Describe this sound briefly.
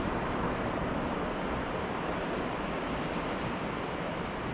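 Steady wash of distant ocean surf.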